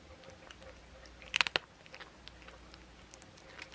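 A blue tortoiseshell cat chewing a raw chicken back, her teeth crunching through the bone in a string of short cracks and clicks, with the loudest snaps coming in a quick cluster about one and a half seconds in.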